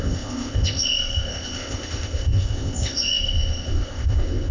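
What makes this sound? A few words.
bird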